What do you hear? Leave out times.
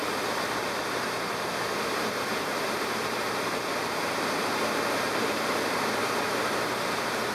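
Steady drone of a light training aircraft's engine and propeller, heard inside the cockpit with airflow noise, holding even on final approach to the runway.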